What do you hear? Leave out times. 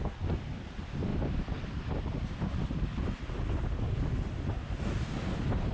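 Sea waves breaking and washing over rocks, with heavy wind buffeting the microphone.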